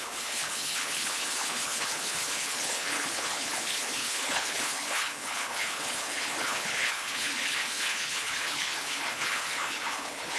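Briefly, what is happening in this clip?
High-velocity dog grooming dryer (force dryer) blowing air through its hose onto a poodle's coat: a loud, steady rush of air with a faint hum underneath, swelling and dipping a little as the nozzle moves over the coat.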